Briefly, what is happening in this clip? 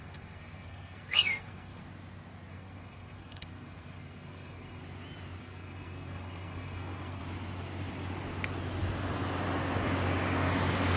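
A road vehicle passes by.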